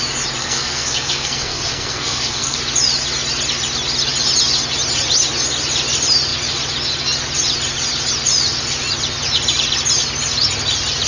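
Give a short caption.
A flock of white-eyes (Zosterops) chirping, many high, quick calls overlapping without a break.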